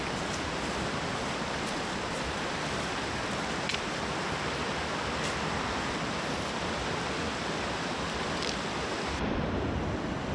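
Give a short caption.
Shallow mountain river rushing over a rocky riffle.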